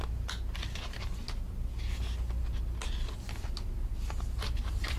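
Scattered light clicks and taps of a glossy album photobook and its pages being handled and turned, over a steady low hum.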